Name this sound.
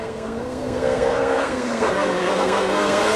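rally car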